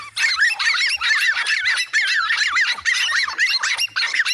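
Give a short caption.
Several dogs barking and yapping without pause at a large lizard they hold at bay, many high-pitched barks overlapping into one continuous racket.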